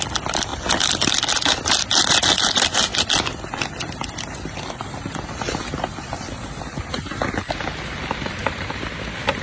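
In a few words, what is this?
coffee sachet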